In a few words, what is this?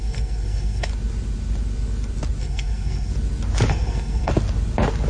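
footsteps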